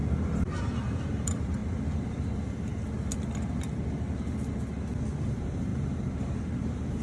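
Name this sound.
traffic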